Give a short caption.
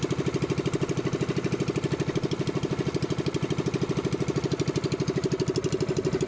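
Small engine of a motorized outrigger boat (bangka) running steadily at trolling speed, an even drone that holds one pitch with no revving.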